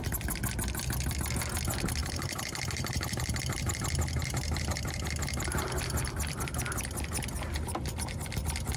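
A small machine running with a rapid, even clatter of about ten ticks a second over a low hum, with a couple of single knocks near the end.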